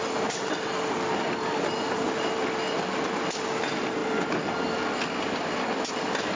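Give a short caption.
A veneer composer (core veneer builder) running: steady machine noise with a constant mid-pitched hum and occasional sharp clicks.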